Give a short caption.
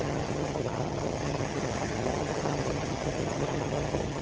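Wind buffeting the microphone in a steady low rumble, over the wash of gentle surf at the water's edge.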